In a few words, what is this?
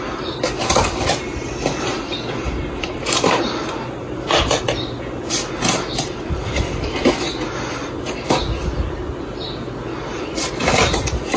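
spoon and bowl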